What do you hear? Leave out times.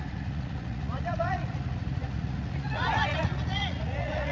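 Players' shouts and calls on a football pitch over a steady low hum, with two sharp thuds of the ball being kicked.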